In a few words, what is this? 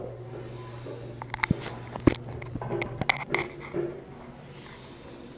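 elevator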